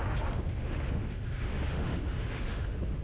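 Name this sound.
wind noise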